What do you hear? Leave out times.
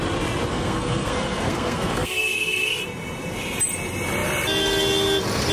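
Dense road traffic with engines running close by and several vehicle horn honks.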